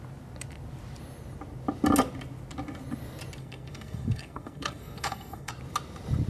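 A screwdriver driving screws into the bottom plate of a DF83 coffee grinder: scattered small clicks and scrapes of the tool in the screw heads and the plate, with a louder knock about two seconds in.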